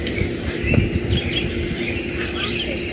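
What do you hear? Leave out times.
Wild birds chirping and calling in short rising and falling notes, over a steady low hum.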